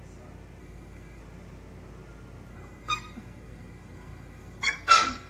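Poodle puppies giving short high-pitched yips: one about halfway through, then two more in quick succession near the end, the last one the loudest.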